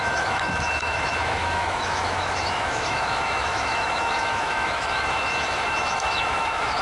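Freight train with diesel locomotives approaching from a distance: a steady hum and rail noise that grows a little louder near the end, with small birds chirping and a single sharp click about half a second in.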